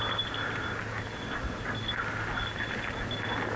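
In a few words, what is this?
bracken rustling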